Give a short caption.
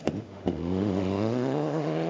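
Rally car driven hard on gravel: the engine revs up and drops back several times through gear changes, with sharp cracks and the hiss of gravel spraying from the tyres.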